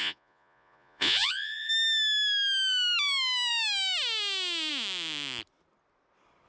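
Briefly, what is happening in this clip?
Ezo sika deer stag's rutting call, heard as long high whistles: the falling end of one call sliding down into a low moan.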